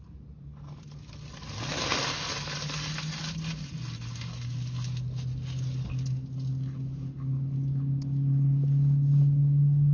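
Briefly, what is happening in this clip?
A person chewing and biting into a chili coney dog, with soft crunching and mouth clicks.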